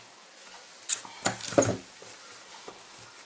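Small metal clicks and handling noises as two pairs of jewellery pliers grip and prise open a small metal crocodile clasp, a few scattered clicks with a louder cluster about one and a half seconds in.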